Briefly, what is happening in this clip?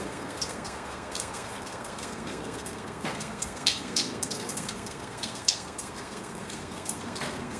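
Steady winter rain falling, with individual drops tapping sharply and irregularly close by.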